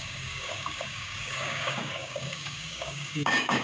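Tinda and chicken sizzling in an aluminium pot as a wooden spatula stirs and scrapes through them. Two loud knocks come close together near the end.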